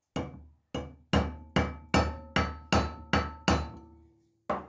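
Hammer striking a metal pin to drive a rivet through a machete's wooden handle, metal on metal: nine quick blows, about two or three a second, each with a short metallic ring. After a pause, two more blows come near the end.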